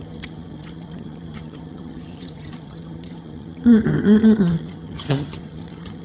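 Close-miked chewing of a mouthful of loaded cheeseburger fries: soft wet mouth clicks over a steady low hum. About four seconds in, a loud closed-mouth "mmm" that rises and falls in pitch, then a single dull thump.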